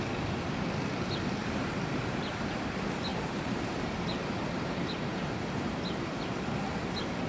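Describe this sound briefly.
Empty coal hopper cars of a freight train rolling past at steady speed, their wheels on the rails making a constant rumble.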